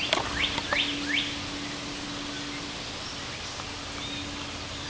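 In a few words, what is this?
bird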